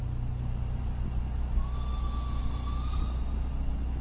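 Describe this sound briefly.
Juvenile barred owl giving its whistle shriek.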